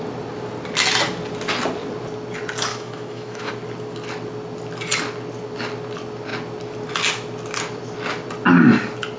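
Tortilla chips with guacamole being bitten and chewed: faint, short crunches at irregular intervals of one to two seconds, over a faint steady hum.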